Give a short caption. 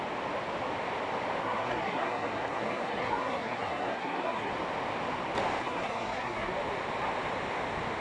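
Steady rushing of the Banica River in flash flood, fast muddy floodwater pouring past.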